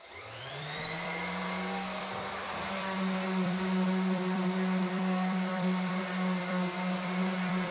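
Electric random orbital sander starting up, its whine rising in pitch over the first second or so, then running steadily as it sands dried filler on plasterboard joints. The hiss of sanding grows about three seconds in.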